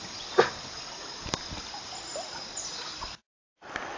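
Woodland trail ambience: a steady high-pitched insect whine over a soft background hiss, with a few short bird chirps and a couple of footfalls or twig snaps. The sound drops out completely for about half a second near the end, where the recording is cut.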